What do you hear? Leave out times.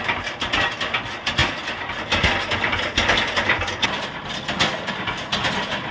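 Belt-driven spice-pounding mill running, its iron pestle rods pounding dried red chillies in the mortar with a fast, continuous clatter of knocks.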